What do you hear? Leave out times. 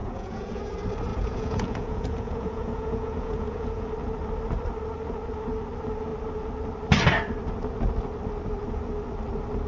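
Lectric XP Lite e-bike's rear hub motor whining at a steady pitch under way, over a rush of wind and tyre noise. A few sharp knocks as the bike jolts over bumps.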